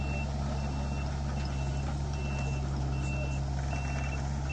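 Mini excavator's backup alarm beeping steadily, a little more than once a second, over the steady low drone of its diesel engine.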